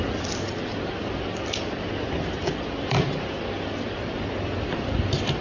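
Light handling noise over a steady low hiss, with a few faint clicks and one sharp knock about three seconds in.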